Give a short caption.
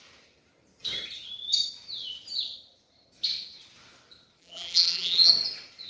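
A young tico-tico (rufous-collared sparrow) calling.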